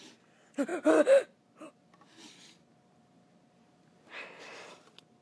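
A high voice gives a short wordless cry in two quick bursts about half a second in, like a gasp. A faint soft hiss follows near the end.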